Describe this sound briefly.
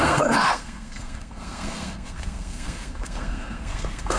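Footsteps through brush and leaf litter over a steady low rumble.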